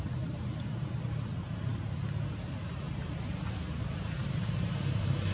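A steady low engine hum under a faint outdoor hiss, growing louder near the end.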